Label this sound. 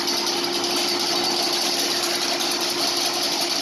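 fence machine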